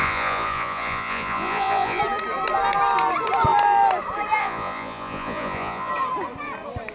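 Overlapping shouts and calls of young children playing football on an open pitch, mixed with spectators' voices; the calling is loudest and busiest about two and a half to three and a half seconds in.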